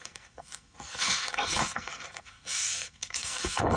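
Pages of a hardcover picture book being turned and smoothed flat by hand: soft paper rustling in a few short bursts, loudest near the end.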